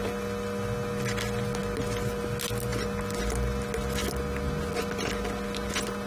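A few faint clicks and taps from a small metal rotary encoder being handled and turned over in the fingers, over a steady low hum.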